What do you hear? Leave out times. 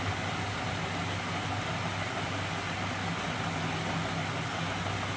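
A homemade magnet engine rig driven by a small 12 V electric motor, its crankshaft and flywheels spinning, running steadily with an even hum and whirr.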